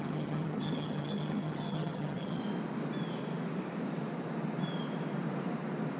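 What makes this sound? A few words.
bird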